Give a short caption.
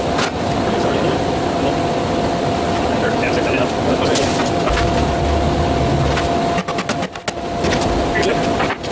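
Bar clamps being worked onto a wooden cabinet frame.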